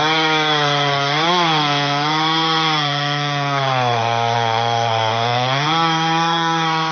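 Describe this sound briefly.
Two-stroke chainsaw cutting through a large sugar pine log at full throttle, its engine pitch sagging and recovering again and again as the bar loads in the cut.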